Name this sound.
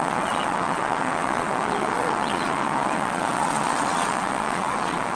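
ambience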